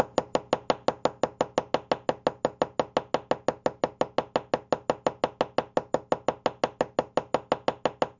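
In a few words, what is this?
hammer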